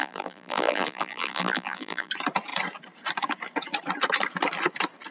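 Small toy blind packs of plastic and card being handled and shuffled in their box: a dense, irregular run of light clicks and crinkles.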